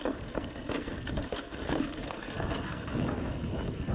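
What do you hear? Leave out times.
Mountain bike ridden over a loose, stony dirt trail: tyres crunching on gravel and rocks, with many irregular sharp clicks and knocks as the bike rattles over the bumps, over a steady low rumble of wind on the microphone.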